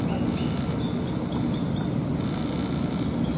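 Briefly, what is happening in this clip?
Insects making one steady, high-pitched drone over a low background rumble.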